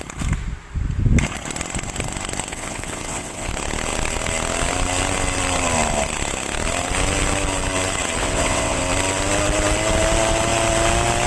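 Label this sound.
brush cutter engine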